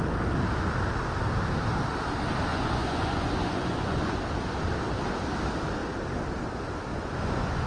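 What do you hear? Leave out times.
Ocean surf washing onto rocks, steady and continuous, with wind buffeting the microphone.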